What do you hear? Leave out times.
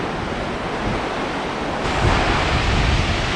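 Steady rush of a fast, shallow mountain river running over rocks below.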